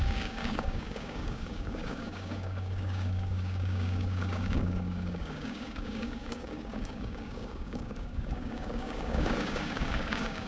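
Electric unicycle rolling along a gravel and sand trail: a steady rumble of tyre and wind noise, with a steady low hum that lasts about three seconds near the middle.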